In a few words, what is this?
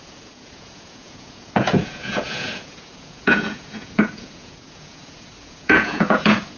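marbles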